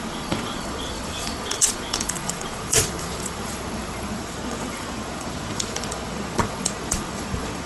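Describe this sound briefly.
Small plastic Lego pieces being handled and pressed together, giving scattered sharp clicks at irregular intervals.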